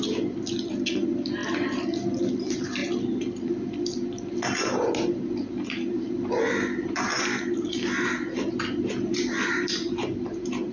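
Fingers mixing rice with thin chicken gravy on a steel plate: wet squelching and dabbing, with small clicks against the metal, loudest about halfway through and again a couple of seconds later.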